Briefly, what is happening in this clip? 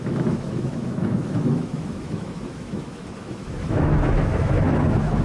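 Thunderstorm.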